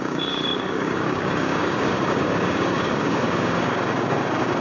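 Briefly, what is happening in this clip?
Motorcycle engine running as it rides through city traffic.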